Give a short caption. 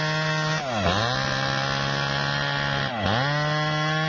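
Two-stroke chainsaw cutting wood.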